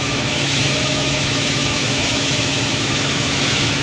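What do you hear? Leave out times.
Steady hiss and low hum of running machinery in a robot welding workshop, unchanging throughout.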